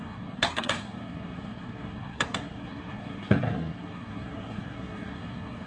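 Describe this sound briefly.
Spatula tapping and scraping thick brownie batter out of a plastic mixing bowl into a metal baking pan.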